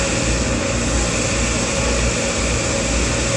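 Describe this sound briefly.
Steady engine rumble, with a pulsing low throb under a constant hiss.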